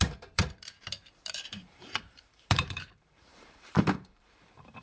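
Hammer and screwdriver knocking on a Dana 30 differential carrier, a series of sharp metallic knocks and clinks, the loudest about four seconds in, as stubborn parts are driven out of the carrier.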